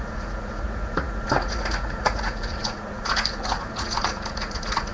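Trading card pack and cards handled by hand: irregular crinkling and crackling of the pack wrapper and cards, starting about a second in.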